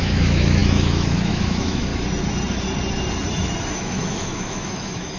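Red LHB passenger coaches of an express train rolling past at speed: a steady rumble of wheels on rails, loudest about half a second in and then slowly fading.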